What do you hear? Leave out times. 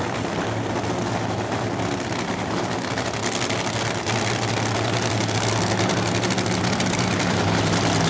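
Supercharged nitro funny car engines idling with a steady, even note.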